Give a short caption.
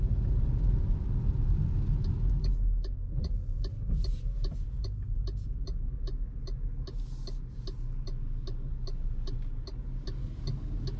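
Cabin sound of a 2025 MG HS driving on wet city streets: a steady low rumble of the road and engine inside the car.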